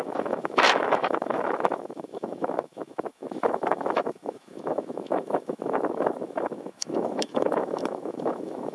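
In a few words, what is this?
wind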